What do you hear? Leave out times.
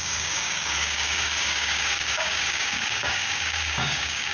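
Cornflour-thickened gravy slurry going into a hot steel wok of stir-fried vegetables.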